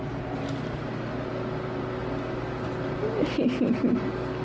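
Steady faint background hum, with a quick run of about five short vocal sounds about three and a half seconds in.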